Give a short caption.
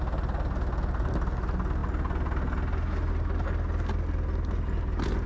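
Tractor engine running steadily with a deep hum.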